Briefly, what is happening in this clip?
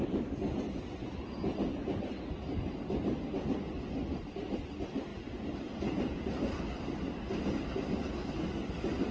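JR West 683 series electric limited express train, twelve cars, pulling into the station: a steady rolling rumble.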